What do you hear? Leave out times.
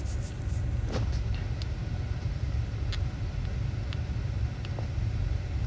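Low steady rumble of a car's running engine heard from inside the cabin, with a few faint clicks scattered through it.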